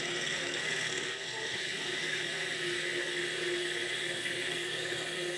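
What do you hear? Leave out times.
Vertical CNC wood lathe turning a wooden workpiece against its cutter: a steady, high-pitched machine whine with cutting noise.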